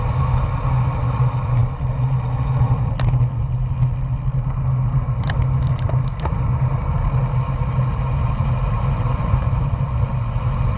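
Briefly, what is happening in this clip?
Wind rushing over a bike-mounted action camera's microphone on a fast bicycle descent, mixed with tyre noise on tarmac.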